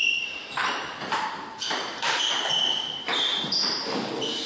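Table tennis rally: the ball clicking back and forth off the paddles and the table, about two hits a second, each with a short ringing ping.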